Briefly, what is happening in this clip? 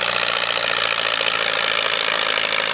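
Diesel farm tractor engine running flat out as it drags a weight-transfer pulling sled.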